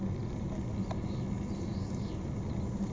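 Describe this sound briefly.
Steady low rumble throughout.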